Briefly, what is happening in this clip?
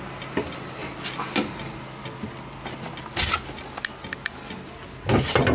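A refrigerator door is opened and a metal pot is lifted off a shelf, with scattered clicks, knocks and clatters of kitchen handling.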